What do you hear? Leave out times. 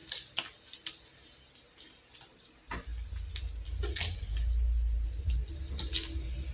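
Dried yellowstripe scad frying in shallow oil in a wok: a steady sizzle with many small crackles and pops of spattering oil.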